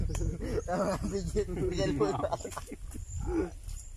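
Several young men talking and laughing close by, with a low rumble under the voices.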